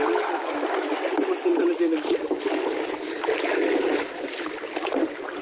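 Kayak paddles dipping and splashing in calm water, with a few sharp knocks along the way.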